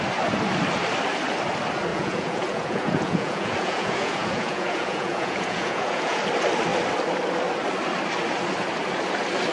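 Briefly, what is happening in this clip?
Steady harbour ambience: wind on the microphone and choppy water, an even hiss with no distinct engine tone.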